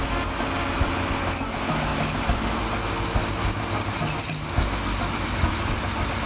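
Engine of construction machinery running steadily, with a few short knocks over it.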